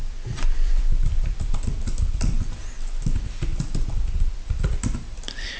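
Typing on a computer keyboard: a run of quick, irregular keystrokes.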